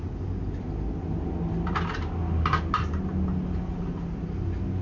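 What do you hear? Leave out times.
Light metallic clinks and clicks, about a dozen scattered through, as the stainless-steel parts of a small homemade stove are handled and set in place.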